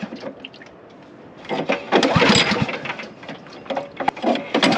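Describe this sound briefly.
Small boat's engine being pull-started by cord after breaking down.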